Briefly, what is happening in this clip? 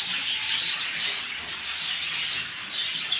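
Many budgerigars in breeding cages chattering and chirping together: a dense, continuous twittering of short overlapping chirps with no pauses.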